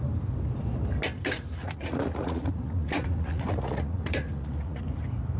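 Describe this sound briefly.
Trailer being unhooked from a pickup's ball hitch: steel safety chains clinking and the coupler and hitch parts clanking in irregular short metal clicks.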